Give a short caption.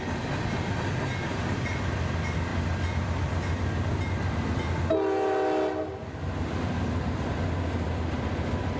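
Freight train cars rolling past close by, with steady wheel and rail noise. A locomotive horn sounds over it.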